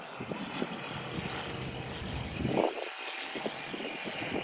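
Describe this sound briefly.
Ultralight aircraft's propeller engine droning steadily as it flies past, with uneven low rumbles throughout.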